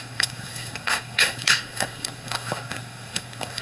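Tarot cards being shuffled and handled: scattered light clicks and snaps of card stock, a few louder ones between one and two seconds in, over a faint steady low hum.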